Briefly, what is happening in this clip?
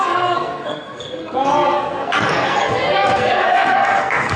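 A basketball bouncing on a hardwood gym floor as it is dribbled, among voices calling out almost continuously, echoing in a large sports hall.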